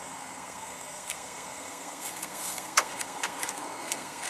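Steady high-pitched insect chirring, with a few short light clicks and rustles in the second half.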